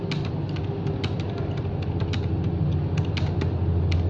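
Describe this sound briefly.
Irregular light clicks and taps from hands handling something close to the microphone, over a steady low hum.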